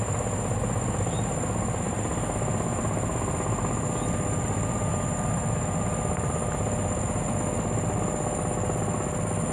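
Steady low mechanical rumble with a faint hum, like a distant engine running, under a constant high-pitched drone of insects.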